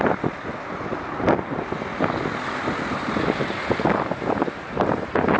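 Golden retriever puppy digging in dry sand with its front paws: quick, irregular scratchy scrapes of sand, coming thicker near the end, over a steady rush of wind on the microphone.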